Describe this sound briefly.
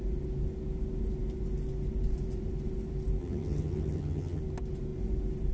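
Cabin noise of an Airbus A320neo taxiing, its Pratt & Whitney PW1100G geared turbofan engines at idle: a steady hum held on one tone over a constant low rumble.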